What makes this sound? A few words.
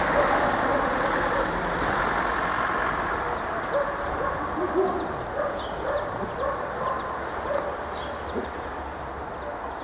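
dog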